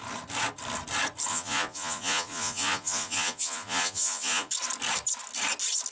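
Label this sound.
handsaw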